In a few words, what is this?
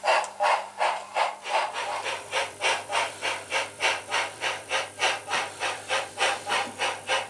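model train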